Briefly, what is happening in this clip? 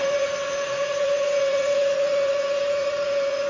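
Small DC hobby motors running on a homemade toy drilling rig: first a steady low hum.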